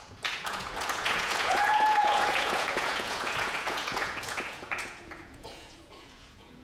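Audience applauding: the clapping starts about half a second in, swells to its loudest around two seconds and dies away by about six seconds in, with one brief cheer rising over it about two seconds in.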